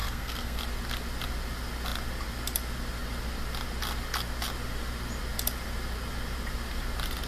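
Irregular computer mouse clicks, a dozen or so scattered through, over a steady low hum.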